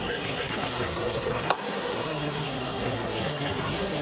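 Dense street crowd noise, many voices talking and calling at once, with a single sharp click a little under two seconds in.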